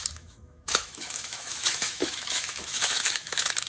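Small plastic bags of diamond-painting resin drills crinkling and crackling as they are handled, in irregular rustles with a short lull about half a second in.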